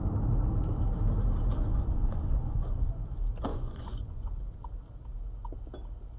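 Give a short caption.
Dashcam audio of a car driving on a highway: a steady low rumble of road and engine noise heard inside the cabin.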